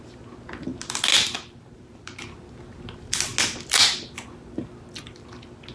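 Cooked lobster tail shell cracked and pulled apart by hand: a loud crunchy crack about half a second in and two more around three and three and a half seconds in, with faint clicks between.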